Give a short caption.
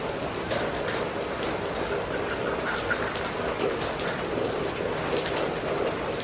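Steady rain falling on a flooded street, a dense patter of drops on standing water and pavement.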